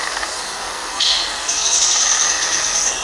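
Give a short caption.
Many birds calling and chirping over a steady hiss, with some whistled calls that slide up and down in pitch.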